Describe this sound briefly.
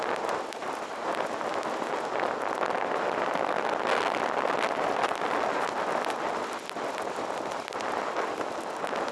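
Dirt bike riding on a wet dirt road, heard from an onboard camera: wind buffeting the microphone over the engine, with scattered ticks and knocks.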